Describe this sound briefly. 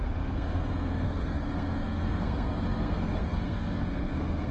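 Motorcycle cruising at highway speed: a steady, loud rush of wind on the microphone over the low drone of the engine and tyres.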